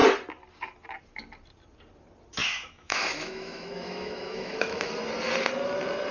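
Clicks and knocks of metal parts being handled and set in place. About three seconds in, a steady machine noise starts abruptly, with a whine that slowly rises in pitch.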